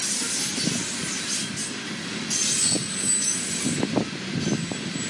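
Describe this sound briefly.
Loaded coal cars of a freight train rolling past on steel rails: a steady rumble of wheels on track.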